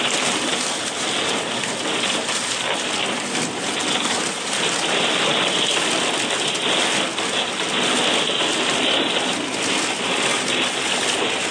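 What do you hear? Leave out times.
Dense, steady crackle of countless tiny clicks from a recording of thawing pond ice sheets cracking and breaking, reworked by computer into a continuous texture.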